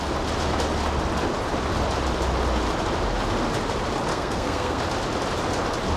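Steady rain falling on city streets, with scattered drips ticking over the hiss and a low rumble underneath that swells and fades.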